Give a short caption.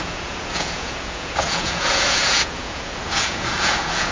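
Hands rubbing and pressing new grille cloth down onto an accordion's aluminium grille while super glue sets: soft, intermittent brushing scrapes of fingers on fabric, with a few faint clicks.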